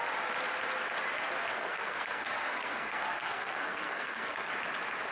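Audience applauding: many hands clapping in a steady wash that eases off slightly near the end.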